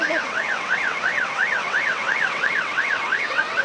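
Car alarm sounding: a warbling tone sweeping up and down about three times a second, fading out just before the end.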